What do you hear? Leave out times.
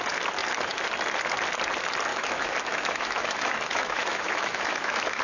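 Large crowd applauding steadily, many hands clapping at once without a break.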